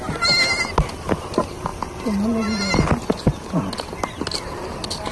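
Young goat kids bleating: a short, high, wavering bleat about half a second in and another about two and a half seconds in, with scattered light clicks.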